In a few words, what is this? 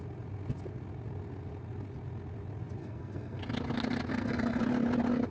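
mallet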